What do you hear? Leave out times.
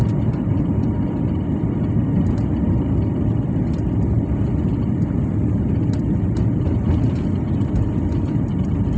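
Airliner's jet engines spooling up to take-off power, heard from inside the cabin.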